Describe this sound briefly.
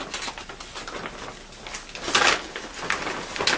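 Electric sewing machine run from its foot pedal, stitching heavy tarp.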